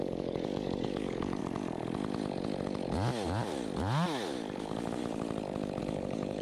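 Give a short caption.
Top-handle chainsaw revving hard, the throttle let off and squeezed again over and over, with stretches held at full speed in between.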